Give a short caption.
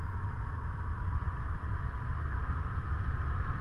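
Airflow rushing over the camera microphone of a paraglider in flight: steady low buffeting with a higher hiss that wavers slightly, and a few small knocks.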